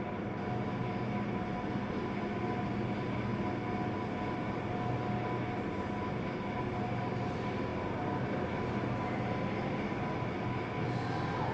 gimnazija, Maribor, Slovenia - atrium resonance
an ancient vending machine resonates in the 2nd floor atrium of the highschool, while distant voices can be heard from elsewhere in the building